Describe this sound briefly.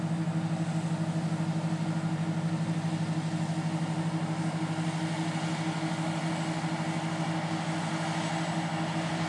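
Heavy diesel engines of a Claas Lexion 460 combine harvester and a Deutz tractor running steadily at working speed while the combine unloads grain into the trailer.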